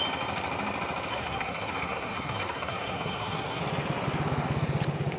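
A small engine running steadily with an even pulse, growing a little louder about three and a half seconds in.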